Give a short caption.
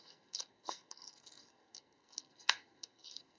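Scissors snipping through a paper cut-out: a series of short, irregular snips with paper rustling between them.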